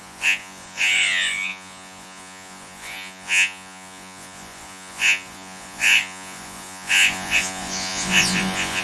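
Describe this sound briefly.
Grey squirrel barking its alarm call.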